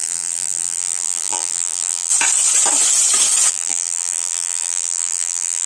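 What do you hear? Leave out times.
Sliced onions frying in hot oil in a kadai with a quiet sizzle.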